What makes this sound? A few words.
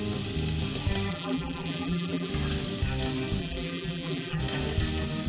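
frying food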